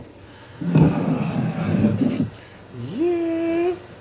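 Beer poured from a can into a pint glass, splashing for about two seconds, with a short sharp clink near the middle. Near the end a man hums one held note.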